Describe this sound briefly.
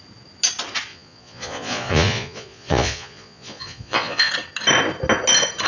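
Steel utensils clattering as a hand rummages through a metal cutlery drawer.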